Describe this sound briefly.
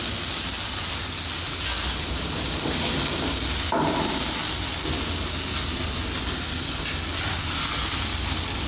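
Food frying in hot oil in a pan, a steady sizzle, with occasional clinks and knocks of metal tongs against steel cookware.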